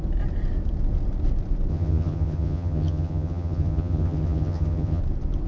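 Steady low rumble of a car driving over a rough unpaved lane, heard from inside the car, with a few faint knocks.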